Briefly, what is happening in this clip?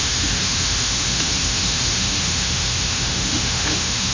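Scissors cutting a thin PETG plastic sheet in one long cut, a steady hissing shear.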